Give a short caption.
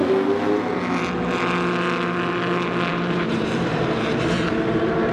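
Several vintage racing car engines running hard at once, their overlapping pitches rising and falling with the revs.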